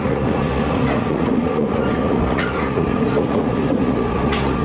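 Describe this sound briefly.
Running sound of a JR East E501 series electric train heard from inside the car: wheels clattering over the rails with a steady rumble.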